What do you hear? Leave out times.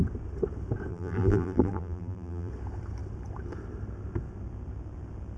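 Knocks and thumps in an inflatable boat as a big caught fish is put down and stowed.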